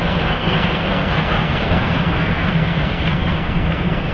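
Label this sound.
steam locomotive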